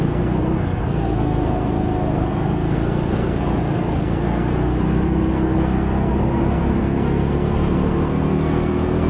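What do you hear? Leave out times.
Go-kart engine running hard through a lap, its pitch climbing on the straights and dropping several times as the throttle is lifted for corners.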